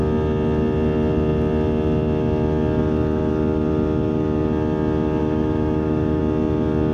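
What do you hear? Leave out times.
Airbus A320 cabin noise in the climb just after takeoff: the jet engines give a steady hum of many fixed tones over a low rumble of air.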